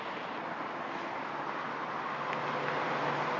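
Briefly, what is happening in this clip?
Jet noise of a climbing Airbus A330-243's two Rolls-Royce Trent 700 turbofans at departure thrust: a steady broad rush that swells and eases gently.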